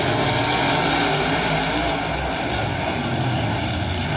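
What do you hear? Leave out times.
A pack of dirt-track modified race cars with V8 engines running around a dirt oval.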